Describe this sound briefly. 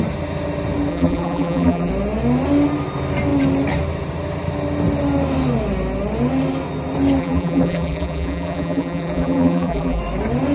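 Liebherr 746 crawler dozer running under work, with a steady loud whine over a low rumble.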